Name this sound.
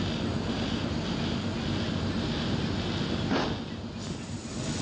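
boat engine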